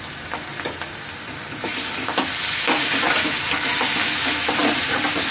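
Chopped onion, capsicum and ginger-garlic paste sizzling in hot oil in a kadhai, stirred with a spoon that clicks and scrapes against the metal pan. The sizzle gets louder about two seconds in, when the stirring starts.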